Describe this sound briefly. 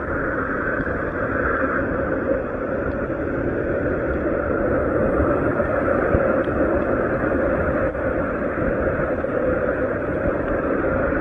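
Steady noise of heavy rain and running floodwater, with no single event standing out.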